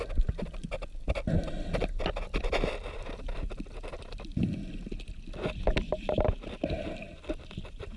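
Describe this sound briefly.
Muffled underwater sound picked up through a submerged camera's waterproof housing: water sloshing and gurgling, with irregular knocks and rubs against the housing.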